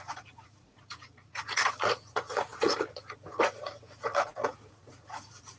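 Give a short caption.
Irregular clicks, taps and rustles of small tools and packets being handled and rummaged through.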